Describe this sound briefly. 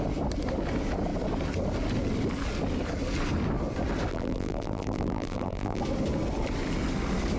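A mountain bike descending a dirt trail at speed: wind buffeting the camera microphone and knobby tyres rolling over dirt, with frequent sharp rattles and clicks from the bike.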